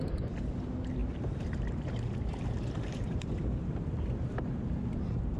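Steady wind rumbling on the microphone over choppy water lapping at a small boat's hull, with a couple of sharp faint clicks midway.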